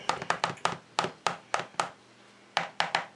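Black plastic potato masher knocking against a plastic bowl as it works grated parmesan into mashed potatoes: a string of sharp, irregular taps, with a short pause in the middle.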